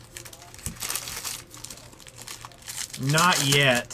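Foil trading-card pack wrappers being crumpled by hand, crinkling in the first half. Near the end comes a brief, louder vocal sound from a man, without words.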